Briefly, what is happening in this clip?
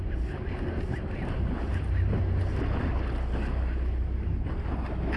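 Wind buffeting the microphone aboard a fishing boat at sea: a steady low rumble with waves and water noise around the hull.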